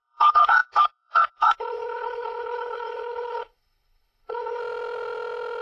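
Push-button telephone keypad beeping through a quick run of about eight dialling tones. Then the line sounds two long ringing tones with a short gap between them: the call is ringing out.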